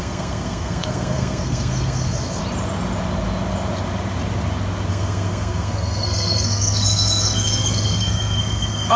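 Songbirds singing in the surrounding woods, with runs of quick high trilling notes, over a low steady hum. There is a faint single click about half a second in and a short louder sound right at the end.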